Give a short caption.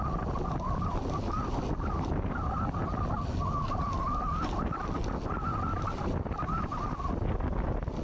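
Wind buffeting the microphone of a camera on a mountain-bike ride, a steady rumble.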